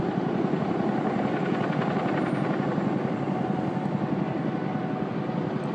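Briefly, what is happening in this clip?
Helicopters in flight, their rotors and turbines running steadily: a Boeing 234 Chinook twin-rotor heavy helicopter with smaller AS-365 Dolphin helicopters, a continuous fast rotor beat.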